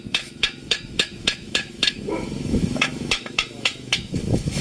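Small hammer tapping on the cast-iron deck of an Isuzu 4BC2 engine block at the edge of a cylinder bore: sharp metal-on-metal strikes, about three or four a second, with a pause about two seconds in and again near the end.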